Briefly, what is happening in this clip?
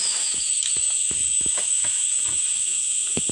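Steady high-pitched insect chorus, crickets or cicadas, with occasional sharp clicks and knocks.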